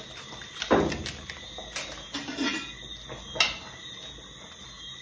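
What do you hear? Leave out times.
Kitchen clatter at the stove.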